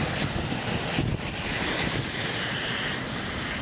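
Gusty storm wind buffeting the camera microphone: a steady rushing noise with low, uneven rumbling buffets.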